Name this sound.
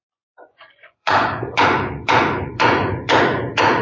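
hammer and chisel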